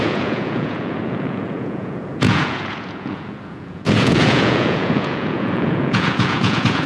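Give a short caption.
Riakeo "Wollust" compound firework cake (102 shots of 25 mm calibre) firing in a continuous barrage of launches and bursts, with rapid crackling after the bursts.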